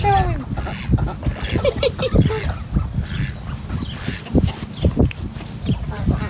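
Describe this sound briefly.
Ducks and chickens calling in short, scattered quacks and squawks.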